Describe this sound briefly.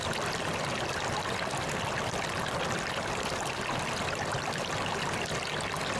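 River water running steadily, a faint even rush of flowing water.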